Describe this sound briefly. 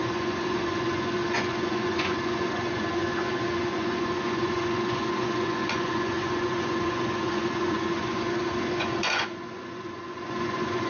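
Steady hum of a kitchen appliance's fan motor, holding several fixed tones, with a few light taps of a wooden spatula against the pan.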